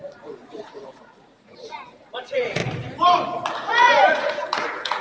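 Voices in a large, echoing sports hall. They are quiet at first, then about two and a half seconds in they turn to loud shouting, with one high yell that rises and falls. Several sharp thuds come among the shouts.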